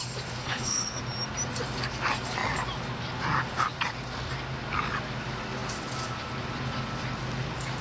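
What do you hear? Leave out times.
Borador puppies yipping and whimpering in short scattered calls as they play.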